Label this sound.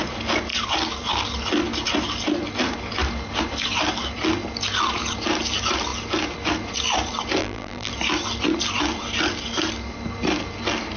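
ice chewing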